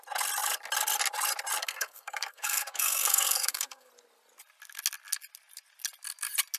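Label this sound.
hand saw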